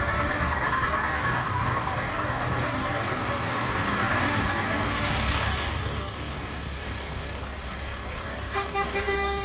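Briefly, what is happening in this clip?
A convoy of farm tractors and a lorry driving slowly past, their diesel engines running as a steady low rumble.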